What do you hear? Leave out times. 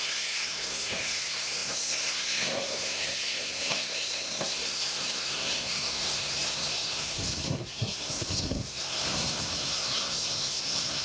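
15-inch-gauge miniature steam locomotive hissing steadily as steam blows out low around its cylinders.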